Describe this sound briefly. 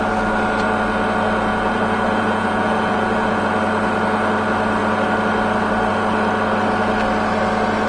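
Portable air conditioner running.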